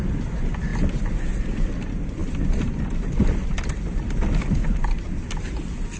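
Cabin road noise of a Volkswagen Polo driving over a rough street: a steady low rumble with a few light knocks and rattles, which the driver puts down to loose items in the boot and under the bonnet rather than a suspension fault.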